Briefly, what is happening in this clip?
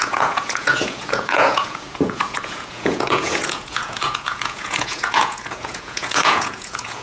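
A dog crunching and chewing dried kangaroo ribs: irregular sharp crunches with short pauses between bites.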